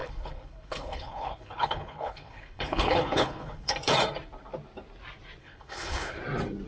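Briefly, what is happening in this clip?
Irregular clinks, knocks and scrapes of a mild steel skillet and its lid being handled on a stainless steel vegetable-steamer firebox.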